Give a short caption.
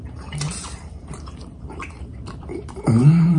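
Person eating.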